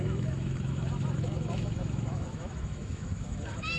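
Steady low engine hum and wind noise from a moving motorbike, with faint voices in the background. Near the end a long held tone begins.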